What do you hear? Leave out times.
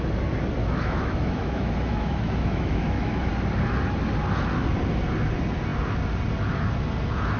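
Onboard audio from a pressure-suited skydiver in supersonic freefall.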